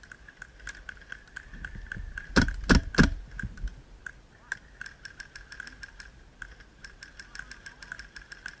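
Airsoft skirmish gunfire: a scatter of sharp ticks and clicks from shots and BB hits around the field, with three much louder cracks close by about two and a half to three and a half seconds in.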